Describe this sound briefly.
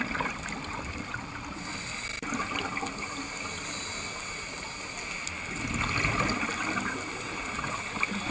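Scuba diver breathing through a regulator, faint.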